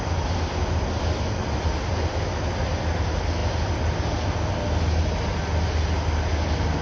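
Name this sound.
diesel locomotive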